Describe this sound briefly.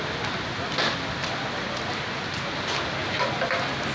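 Steady background noise at a roadside food stall, broken by a few sharp clicks and knocks.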